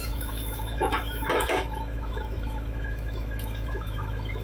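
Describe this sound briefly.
JCB 3DX backhoe loader's diesel engine running with a steady low hum.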